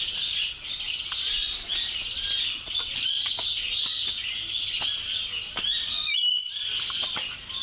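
Many birds chirping and calling at once in a dense, unbroken chorus of high chirps, with sharp clicks scattered through it. The sound cuts out for a moment about six seconds in.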